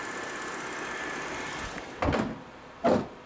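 1993 Chevy Corsica engine running with the hood open: a steady mechanical whir with a fast, even ticking. About halfway through it drops to a quieter level, and two dull thumps follow.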